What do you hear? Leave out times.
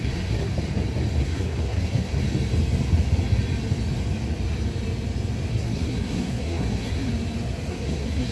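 A CN mixed freight train passing close by.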